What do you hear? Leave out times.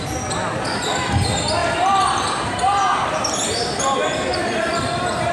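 Indistinct chatter from spectators in a reverberant school gymnasium, with a basketball bouncing on the hardwood floor now and then.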